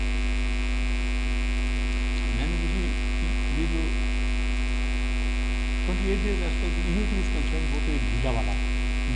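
Loud, steady electrical mains hum on the recording. Faint, muffled speech comes through the hum from about two and a half seconds in.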